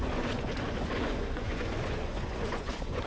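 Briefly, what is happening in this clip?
Mountain bike riding fast down dirt singletrack: steady wind rush over the camera microphone and tyres running on dirt, with the bike rattling and sharp knocks from bumps in the trail.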